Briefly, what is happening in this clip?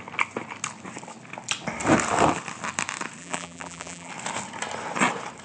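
Close-miked crunching and chewing of crispy KFC fried chicken: many small crackles of the breading.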